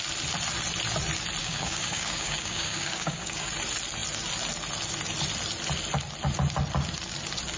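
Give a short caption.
Okra and onions sizzling in hot oil in a stainless steel pan as a wooden spatula stirs them.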